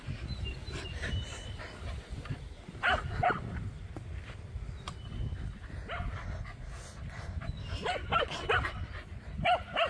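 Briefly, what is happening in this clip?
A dog barking in short, pitched barks.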